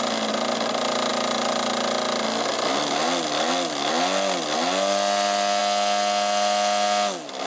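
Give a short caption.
Engine of a large radio-controlled aerobatic plane running on the ground with its propeller spinning.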